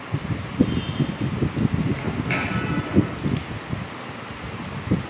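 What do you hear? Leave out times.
Enamelled copper winding wire being handled and pressed into the slots of a pump motor's stator: irregular rustling and scraping of wire on the slot insulation, with small clicks and knocks.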